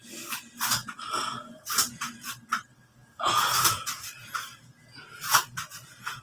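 A man breathing hard through bodyweight squats: quick, forceful puffs of breath with each rep, and two longer, louder exhales, one at the start and one about three seconds in.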